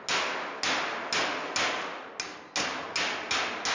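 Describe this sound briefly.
Panel slapper striking a steel car bonnet against a dolly.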